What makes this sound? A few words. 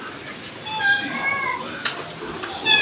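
animal cry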